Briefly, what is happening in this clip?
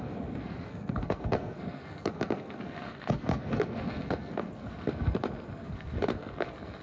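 Aerial fireworks display.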